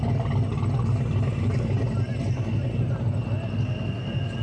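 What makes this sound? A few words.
car engine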